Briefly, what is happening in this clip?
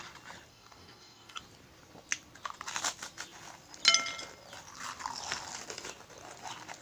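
Crunching and chewing of Marie biscuits: crisp bites and mouth noises.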